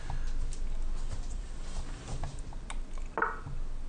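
One short, sharp click about three and a half seconds in: the lichess move sound as the opponent's move lands on the board. Under it there is faint low room hum and a few soft clicks.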